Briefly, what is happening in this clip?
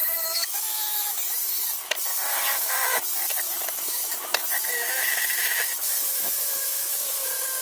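Corded electric drill spinning a polishing pad against the inside of an aluminium pan: a steady motor whine that shifts up and down in pitch now and then as the pad is pressed and moved.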